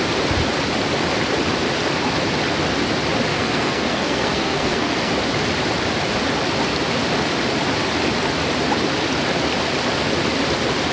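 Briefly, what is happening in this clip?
Shallow, rocky stream running over stones: a steady rush of water.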